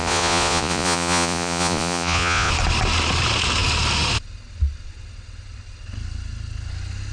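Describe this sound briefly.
Onboard sound of a motorcycle being ridden: loud wind rush over the camera microphone with the engine running underneath.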